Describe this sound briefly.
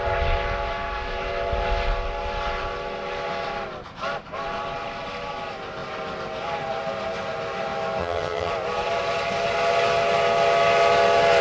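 Steam locomotive No. 90, a 2-10-0, approaching with a freight train and blowing its whistle for a grade crossing.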